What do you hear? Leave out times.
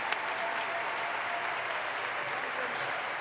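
A large audience applauding, a dense spatter of many hands clapping.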